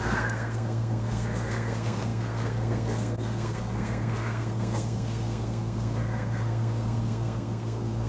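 A steady low hum of room background noise with no distinct event standing out.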